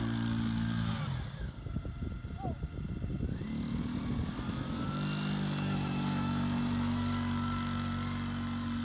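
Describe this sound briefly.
Small youth ATV engine running and revving up and down as the quad circles.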